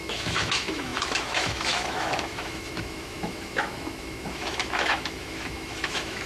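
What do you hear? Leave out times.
Paper pages of a notebook being turned and rustled by hand, a run of short, irregular crackles and swishes as the pages are flipped through to find a page.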